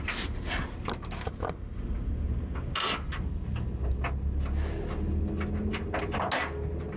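Scattered small metallic clicks and clinks of hand work on a truck's rear shock absorber mounting, as its hardware is fitted by hand, with two louder clacks about two and a half seconds in and near the end, over a low steady hum.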